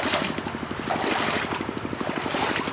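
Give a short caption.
Small gasoline engine of a portable water pump running steadily.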